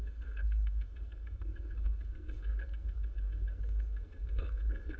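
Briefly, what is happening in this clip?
Steady low rumble of wind and movement noise on a small action camera's microphone while the camera travels.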